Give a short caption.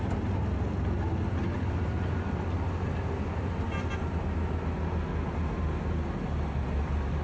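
Heavy diesel earth-moving machinery running steadily under load, a deep low rumble with a few sharp metallic clanks, such as a bulldozer's tracks and blade or stone striking a truck bed.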